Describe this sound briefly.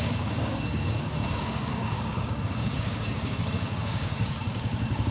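A steady low motor-like drone with a fast pulsing texture, with two faint, steady high-pitched tones above it.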